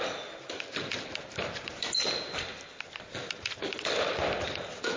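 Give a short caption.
Squash rally.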